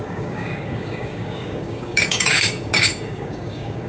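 Metal spoon clinking against glass bowls: a quick cluster of sharp clinks about two seconds in, after a quiet stretch.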